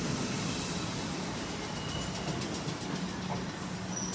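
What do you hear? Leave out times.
Southern Class 377 electric multiple unit moving slowly along the platform: a steady low electric hum with the rumble of its wheels on the track, and a few sharp clicks along the way.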